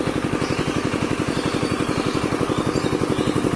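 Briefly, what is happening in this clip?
An engine running steadily with an even hum, holding the same pitch and level throughout.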